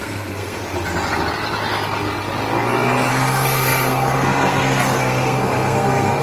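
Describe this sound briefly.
1969 Ski-Doo Olympique's 320cc single-cylinder two-stroke engine running at speed.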